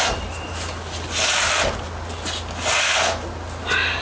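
Front wheel of a 1973 Honda CB750 being spun by hand as a spin test of the freshly rebuilt front disc brake, giving a soft swishing rub about every second and a half as the wheel turns.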